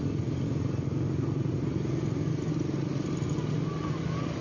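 Motorcycle engine running steadily while riding in traffic among other motorcycles.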